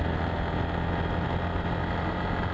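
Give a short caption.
Honda Bros single-cylinder four-stroke trail motorcycle engine running steadily under way.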